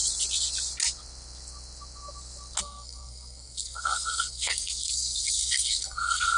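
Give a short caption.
Scattered sharp clicks and light rustles from a cat pawing at a feathered fishing-rod wand toy.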